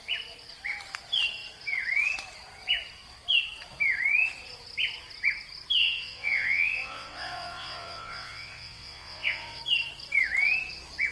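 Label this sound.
animal calls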